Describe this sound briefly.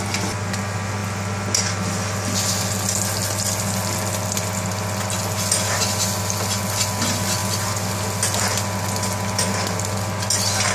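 Egg sizzling in oil on a flat iron griddle (tawa), with a metal slotted spatula scraping and tapping the pan now and then as a paratha is pressed onto the egg. A steady low hum runs underneath.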